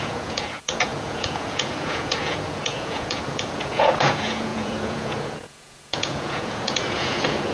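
Computer mouse clicking: a string of short sharp clicks at an irregular pace, about two a second, with one louder click about halfway through, over faint room hiss. The background drops out completely for about half a second just after five and a half seconds in.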